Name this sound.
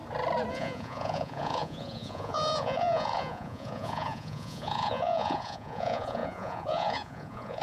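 sandhill crane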